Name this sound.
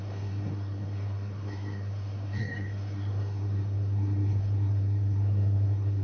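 refrigerator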